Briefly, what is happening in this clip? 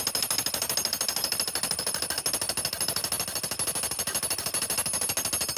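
A few scattered wooden knocks as the black ash log is handled.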